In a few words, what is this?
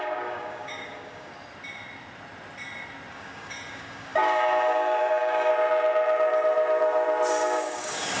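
train horn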